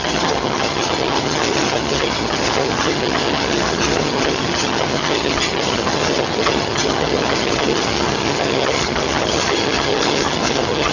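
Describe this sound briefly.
Loaded freight train of open coal wagons rolling past at speed: steady wheel clatter over the rail joints in a continuous rumble.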